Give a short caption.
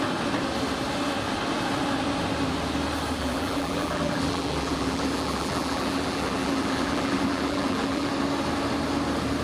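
CAT 320C hydraulic excavator's diesel engine running steadily under load as the machine digs, with a drifting hum from the engine and hydraulics and a few brief knocks.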